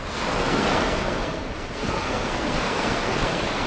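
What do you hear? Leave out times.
Small waves breaking on a sandy shore and washing up the beach.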